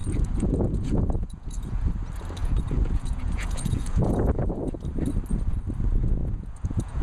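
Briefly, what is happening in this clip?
Two dogs, a Weimaraner and a Poochon, playing on grass: scuffling and dog noises with frequent short thumps over a continuous low rumble.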